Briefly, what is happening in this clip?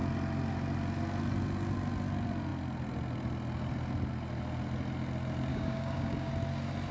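Tractor engine running steadily under load as it plows a flooded paddy field: a low, even hum with a faint wavering whine above it.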